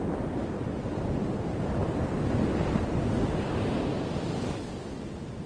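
Ocean surf, one wave washing in: a rushing hiss that builds, is loudest just past the middle, and fades away near the end.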